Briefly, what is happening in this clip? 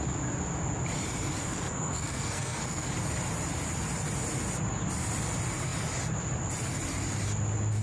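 Aerosol can of Plasti Dip spraying rubber coating onto sheet-metal tool cabinet doors, hissing in about five bursts with short pauses between.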